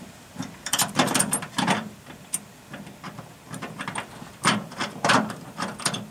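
Irregular small metallic clicks and clinks of bolt hardware being handled, as a pad and washer are fitted by hand onto a carriage bolt under a pickup bed. The clicks come in two busier bursts, about a second in and again about five seconds in.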